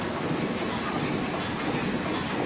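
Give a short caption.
The 720 hp triple-expansion engine of a steam suction dredger running at a steady pace, a continuous mechanical clatter of rods, valve gear and lubricator with a light regular ticking through it.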